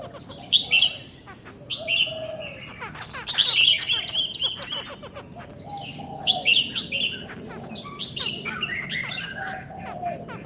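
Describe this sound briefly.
Caged laughingthrushes, a hen among cock birds, calling and singing in loud bursts of whistled phrases with short pauses between.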